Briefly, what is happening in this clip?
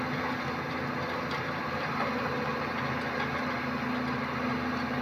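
Kobelco SK200 crawler excavator's diesel engine running steadily as the machine works.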